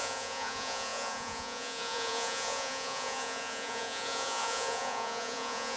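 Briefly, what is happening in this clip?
Wooden axles of several ox carts singing.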